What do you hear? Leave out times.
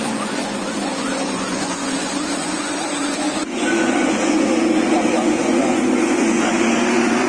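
Diesel truck engines labouring up a steep wet hairpin bend.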